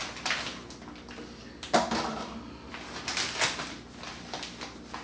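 Plastic vacuum-sealer bag crinkling and rustling in the hands as strawberries are worked down into it, with a few sharp, louder crackles.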